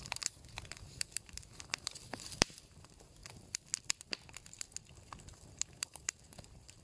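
Campfire crackling, with scattered sharp pops; the loudest comes about two and a half seconds in.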